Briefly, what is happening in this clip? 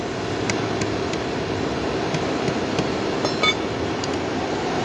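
A hand hammer striking a steel punch held against a metal concrete-pump part.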